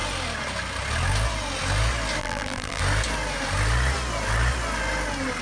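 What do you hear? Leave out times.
Kubota compact tractor's diesel engine working a front-end loader, its pitch dropping and climbing as it is throttled up and down.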